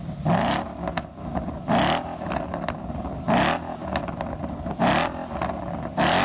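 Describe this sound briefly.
Ford Mustang GT's 5.0 V8 through an aftermarket cat-back exhaust, idling between sharp free revs.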